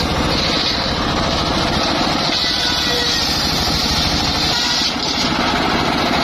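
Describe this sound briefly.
Homemade engine-driven table circular saw running steadily while ripping teak planks lengthwise: the blade's cutting noise over the engine's constant drone.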